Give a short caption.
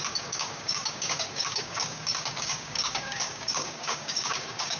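A carriage horse's hooves clip-clopping on a paved street at a walk: a continuous, uneven run of sharp clicks. A motor vehicle engine runs under the hoofbeats.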